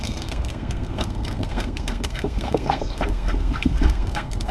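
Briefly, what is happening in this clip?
Dog sounds, with many short clicks and knocks throughout.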